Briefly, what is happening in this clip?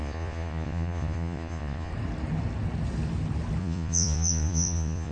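Steady rush of shallow river water flowing over concrete blocks, heavy in the low end.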